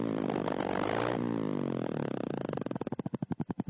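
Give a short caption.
Exhaust of a Bajaj CT 125X's 125 cc single-cylinder engine, heard close at the silencer.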